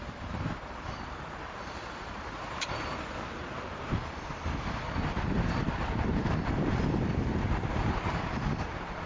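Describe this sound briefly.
ETR 470 tilting electric train rolling away over station points, its wheel and running noise fading.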